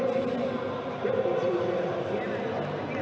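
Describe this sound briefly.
Men's voices talking in an indoor volleyball hall, with a few sharp slaps of a volleyball being hit during a rally.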